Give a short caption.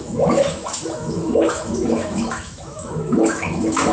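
Water sloshing and gurgling in irregular bursts.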